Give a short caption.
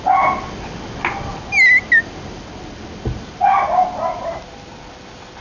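Boxer puppies playing.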